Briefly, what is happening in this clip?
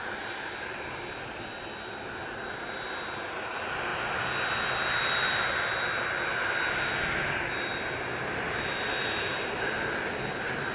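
Kawasaki T-4 jet trainers taxiing, their twin turbofan engines running with a steady high whine over a broad rushing noise.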